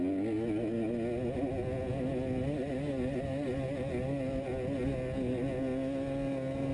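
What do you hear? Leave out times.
Honda CR250 two-stroke dirt bike engine revving under load on a steep hill climb.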